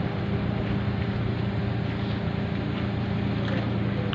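A vehicle engine idling with a steady low drone, with some wind on the microphone.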